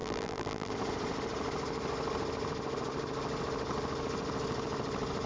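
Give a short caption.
Helicopter engine and rotor running steadily, heard from aboard as a constant hum.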